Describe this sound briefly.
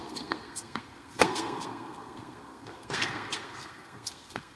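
Tennis rally on an indoor court.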